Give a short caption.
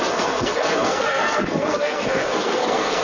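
Vintage railway carriage running along the track, heard from inside the carriage: a steady rolling rumble with the wheels clicking over the rail joints.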